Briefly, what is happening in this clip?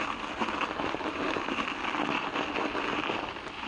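Mountain bike tyres crunching over packed snow.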